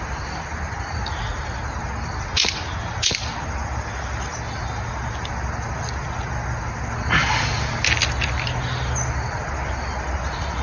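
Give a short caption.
Flint being pressure-flaked with a copper-tipped flaker: sharp, crisp clicks as small flakes snap off the edge.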